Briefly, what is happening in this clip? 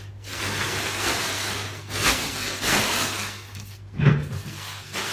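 A dull kitchen knife slicing an onion held in the hand over a bowl.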